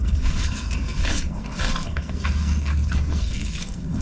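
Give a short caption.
Close-up eating sounds: a bare hand mixing and squeezing rice on a wrapping sheet, with wet squishing and rustling, along with mouth chewing sounds. It comes as many short, irregular clicks and crackles.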